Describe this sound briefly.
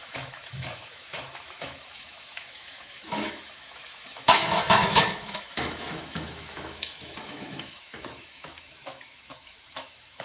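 Chicken pakoda pieces deep-frying in hot oil in a steel kadai, sizzling with many scattered crackling pops, while a wire spider strainer works in the pan.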